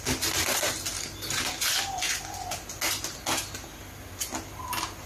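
A cockatiel's claws and beak tapping and scratching on glossy paper and a plastic mirror: a quick run of sharp clicks and rustles at first, then a few single sharp taps, one about three and a half seconds in as it pecks at the mirror. A few faint, short soft chirps sound between the taps.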